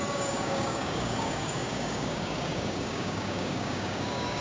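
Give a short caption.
G scale model train rolling along the track, a steady even rolling hiss.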